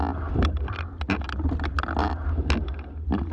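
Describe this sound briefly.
Single scull being rowed, heard from a camera mounted on the boat.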